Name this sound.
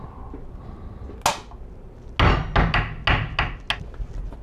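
can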